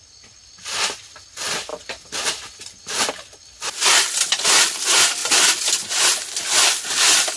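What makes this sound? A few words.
broom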